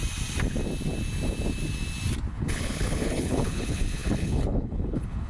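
Cordless drill boring through a length of metal conduit, the motor whining as the bit cuts. It stops briefly about two seconds in, then runs again and stops near the end.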